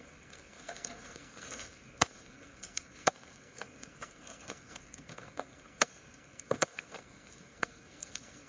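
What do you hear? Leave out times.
Steel cleaver chopping a skinned snake into segments on a wooden chopping block.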